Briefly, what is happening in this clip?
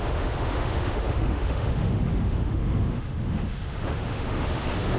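Wind buffeting a helmet-mounted camera's microphone while wakeboarding, over the rush and spray of the board cutting across the water, with a few sharp knocks.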